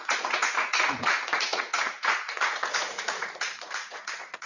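Small audience applauding at the end of a talk, a dense patter of hand claps that thins out near the end.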